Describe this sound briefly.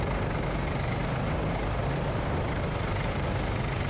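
Go-kart's small engine running steadily under racing throttle, heard from on board the kart.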